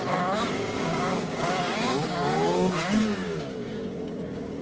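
Several RC off-road cars' small two-stroke engines revving hard, their pitches rising and falling and crossing one another as the cars accelerate, brake and pass, settling quieter near the end.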